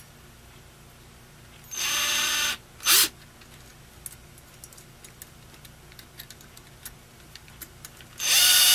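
Cordless drill driving screws into a small RC crawler chassis part, running in short spurts. There is a run of under a second about one and a half seconds in, a brief blip just after, then a longer run of about a second and a half near the end, with small clicks of handling in between.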